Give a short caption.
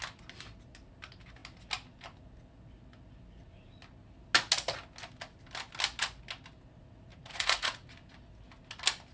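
3x3 Rubik's cube being turned rapidly with one hand: quick runs of plastic clicks as the layers snap round during a speedsolve.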